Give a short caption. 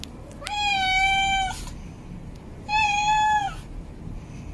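Long-haired female cat in heat calling for a mate.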